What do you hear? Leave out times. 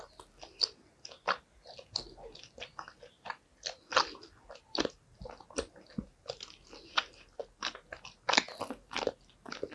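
Close-miked chewing of gummy candy.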